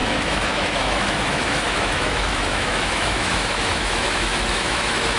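Lionel O gauge model trains running on the layout's track, a steady even rumble.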